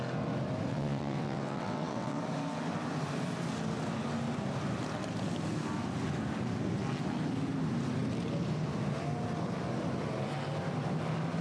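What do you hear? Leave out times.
A pack of dirt-track Sport Modified race cars racing together at full throttle, a loud, dense mix of engines whose pitches keep rising and falling as the cars pass and work through the corners.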